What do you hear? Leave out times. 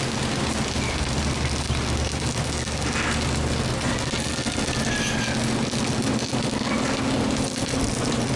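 Wood and foil-lined drink cartons burning in a steel fire pit: steady crackling with frequent sharp pops and snaps. A steady low hum runs underneath.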